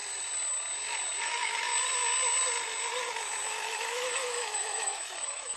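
Drive motor and gearbox of a loaded homemade 6x6 RC model farm truck whining under load, the pitch wavering as it crawls over rough dirt and the whine growing louder from about one and a half seconds in.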